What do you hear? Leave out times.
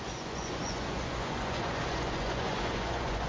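Outdoor background noise.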